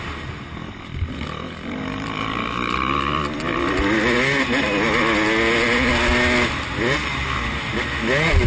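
Onboard motocross bike engine revving up through the gears with wind rushing past the helmet, the pitch climbing for several seconds, then dropping and rising again in short throttle blips. A low thump about eight and a half seconds in, the loudest moment.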